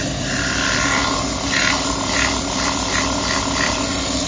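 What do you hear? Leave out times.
Wood lathe running steadily while a hand-held tool rubs and scrapes against the spinning wood in short repeated strokes.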